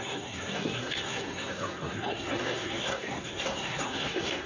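Close-miked wet eating sounds: chewing and fingers picking apart vinegar-stewed fish (paksiw) on a wooden board, with scattered small clicks and smacks.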